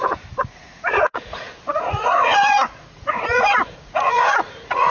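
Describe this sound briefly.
White hen calling over and over in short loud clucks and squawks while held down by hand.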